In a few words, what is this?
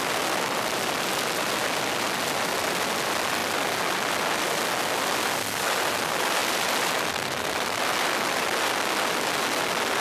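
wind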